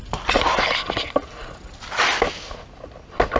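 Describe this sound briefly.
Handling noise of a large aluminum-faced composite sheet being picked up and moved: rustling and scraping.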